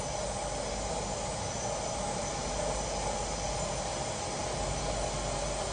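Hong Kong MTR metro train running, heard from inside the carriage: a steady rumble of wheels on the track with a sustained mid-pitched whine.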